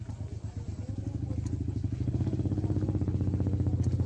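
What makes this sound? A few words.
engine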